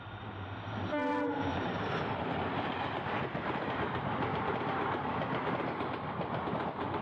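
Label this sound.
train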